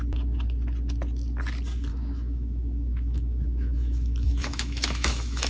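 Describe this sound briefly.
Stickers peeled off their backing sheets with metal tweezers and pressed into a paper journal: crinkly peeling and rustling in bursts, with a few light taps, over a low steady hum.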